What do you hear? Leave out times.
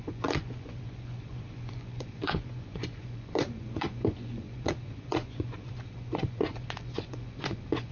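White butter slime being kneaded and poked by hand, giving an irregular series of sharp sticky clicks and pops as it is pressed and pulled.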